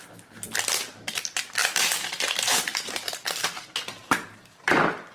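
Plastic packaging of a Crack'Ems toy egg crinkling and crackling as it is handled and peeled off, in quick irregular clicks and rustles.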